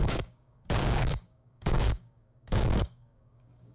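Car crash recorded from inside the cabin: a loud continuous crash noise stops about half a second in. Three loud impacts follow, each about half a second long and about a second apart, as the car tumbles.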